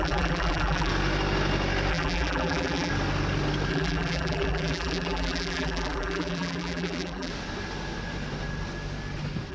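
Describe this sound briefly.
Massey Ferguson tractor's diesel engine running steadily while it works the hop-harvesting frame, a steady low drone with mechanical clatter above it.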